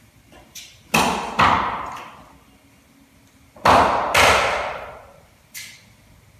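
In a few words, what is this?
knocks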